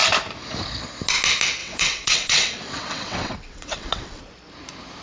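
A quick run of about six sharp metallic clinks, a utensil knocking against a metal frying pan as shrimp are lifted out of it, followed by a few fainter clicks.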